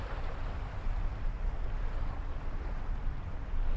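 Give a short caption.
Small waves washing up and draining back over wet sand at the water's edge, swelling and fading several times. Underneath runs a steady low rumble of wind on the microphone.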